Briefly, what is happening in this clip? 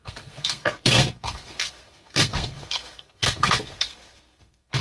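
Plastic circuit breakers and covers being prised and snapped off the metal rails of a fuse box, with clicks and clatter of plastic parts dropped onto a workbench, in irregular bursts with short pauses between.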